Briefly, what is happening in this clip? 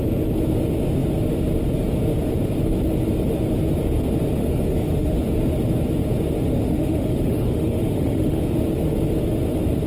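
Steady low rumble inside the cabin of a Boeing 747-400 taxiing, its General Electric CF6-80C2 turbofans at low taxi thrust.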